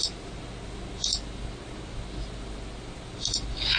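Computer mouse button clicks: three short groups of two or three quick clicks, near the start, about a second in, and near the end, faint against near silence.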